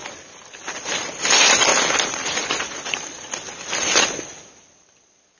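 Dry leaf litter rustling and crackling as hands and a knife dig through it to pull up wild mushrooms, loudest about one and a half to two seconds in and again about four seconds in.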